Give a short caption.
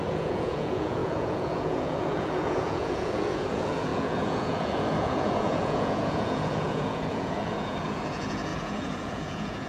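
Aircraft engines running on an airport apron.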